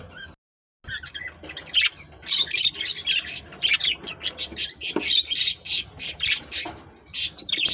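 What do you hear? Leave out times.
A group of budgerigars chattering with rapid, high-pitched chirps and warbles.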